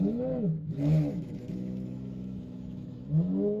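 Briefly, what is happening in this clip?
Maserati MC12 Corsa's 6.0-litre V12 idling and being revved.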